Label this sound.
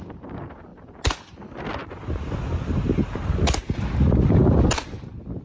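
pistol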